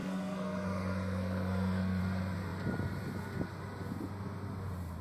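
Rice combine harvester's engine running with a steady drone, which drops away about two and a half seconds in, followed by a few knocks and clatter.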